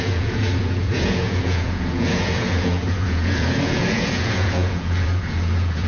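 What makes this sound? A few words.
truck engine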